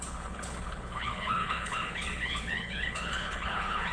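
A flock of birds calling all at once, a dense chatter of many short overlapping chirps that starts about a second in, over a steady low hum.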